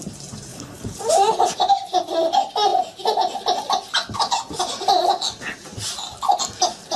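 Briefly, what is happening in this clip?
Baby laughing in repeated high-pitched bouts.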